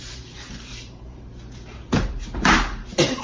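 Handling noise from the phone that is filming as it is moved and set in place: soft rustling, then three sudden knocks or bumps about two seconds in, the middle one loudest.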